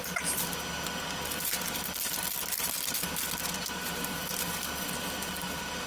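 Clear plastic parts bag crinkling and rustling as it is handled, in a cluster of crackly rustles from about one and a half seconds in that lasts about two seconds. A single light click comes just before.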